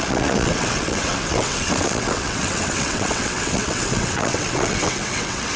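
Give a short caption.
Freight train rolling past with a steady rumble, and irregular clanks of wheels and couplings going over the rails.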